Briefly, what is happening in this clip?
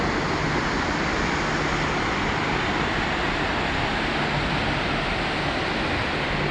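A steady rushing noise, even and unbroken, with a faint low hum that comes and goes.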